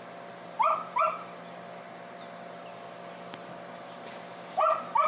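A dog left alone in a parked car, barking two quick pairs of short, high yips about four seconds apart.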